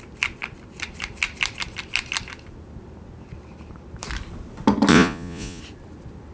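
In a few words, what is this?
revolver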